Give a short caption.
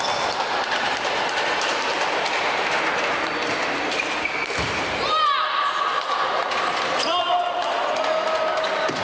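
Table tennis rallies: the ball clicking off bats and the table, over the steady chatter and shouts of a crowded, echoing sports hall.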